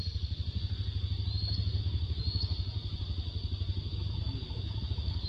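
A low engine-like rumble with a fast, even pulse, like a small motor idling, under a steady high-pitched insect drone. A few short rising chirps stand out over it.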